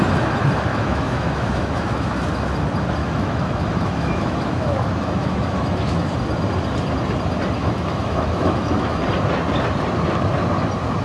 Poznan, downtown, Roosevelt street - in front of construction site
recorded at a tram stop, next to a big construction site of a new tram station. various sounds of construction workers moving and dropping building materials, shouting commands at each other. lots of traffic, trams passing in front of the mics, people going in all directions.